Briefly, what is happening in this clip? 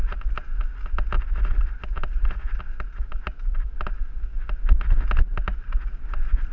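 Mountain bike ridden along a rough dirt singletrack, heard from a helmet camera.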